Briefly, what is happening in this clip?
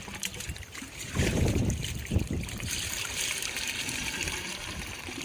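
Water poured from a plastic bucket into the pipe of a small diesel water pump, trickling and splashing in, priming the pump before it is started.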